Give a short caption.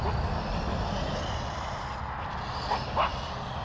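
ARRMA Notorious RC monster truck running across grass at a distance, heard under steady wind rumble on the microphone.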